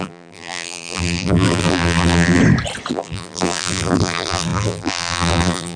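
Splashing and sloshing water with rustling handling noise and a few knocks, in three bursts, as a hooked smallmouth bass is brought up over the side of a small aluminium boat.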